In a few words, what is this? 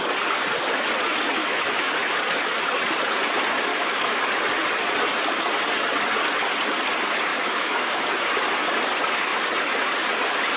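stream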